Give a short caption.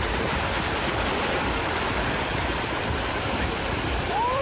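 Steady rush of small waves breaking and washing up in the shallow surf.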